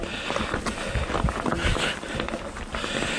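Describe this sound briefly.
Mountain bike tyres rolling over a loose gravel and stone track, with many irregular clicks and knocks from stones and the rattling bike.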